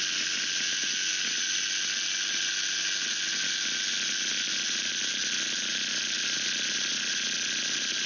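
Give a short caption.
Tandem paramotor's engine and caged propeller running steadily in flight, heard close up from the harness.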